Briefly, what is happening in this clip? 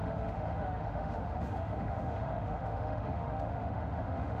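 Volvo B9TL double-decker bus with its 9.4-litre Volvo D9B diesel running steadily under way, a constant engine note over a heavy low rumble with no marked gear change or change in speed.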